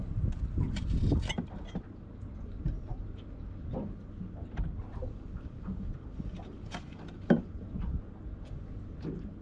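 Wind rumbling on the microphone, with scattered knocks and clicks from rummaging in a boat's deck hatch; the sharpest knock comes about seven and a half seconds in.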